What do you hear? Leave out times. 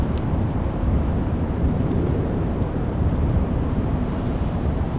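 Steady low outdoor rumble, the kind of sound left by wind on the microphone or distant traffic.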